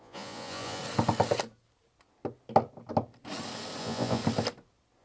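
Power drill running in two short bursts, each about one and a half to two seconds long, driving out a battery case's lid screws with a cut-down Allen key as the bit. A sharp click comes near the start and another shortly before the end.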